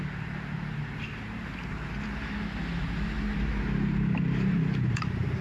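Motor vehicle engine passing on the road, a low steady hum that swells to its loudest about three and a half to four and a half seconds in, with a few faint clicks of cardboard and packaging being handled.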